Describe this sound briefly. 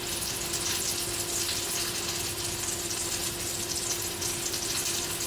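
Mahi mahi fillets frying in a pan, a steady sizzle and crackle, with a few light taps of a utensil against the pan.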